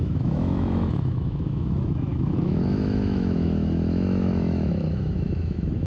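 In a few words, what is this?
dirt bike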